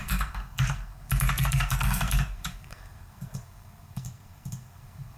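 Typing on a computer keyboard: a quick run of keystrokes for about the first two and a half seconds, then a few faint single clicks.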